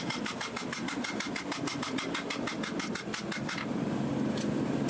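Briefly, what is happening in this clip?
Hand hammer striking red-hot steel on an anvil in runs of rapid, even blows with short breaks, as the blade is drawn out. A steady low drone sits underneath.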